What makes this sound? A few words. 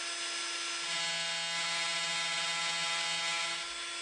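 spindle motor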